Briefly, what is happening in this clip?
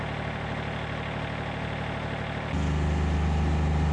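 Yanmar diesel engine of a Wood-Mizer LT40 Wide sawmill running steadily, freshly started after an oil change.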